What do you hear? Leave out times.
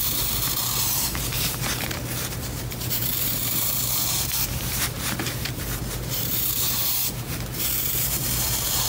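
Utility knife blade scraping and cutting into a pressed block of marbled baking soda, chalk and calcium carbonate, with irregular crisp scratching crunches as flakes break away and crumble.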